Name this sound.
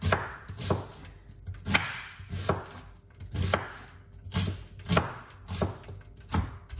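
knife chopping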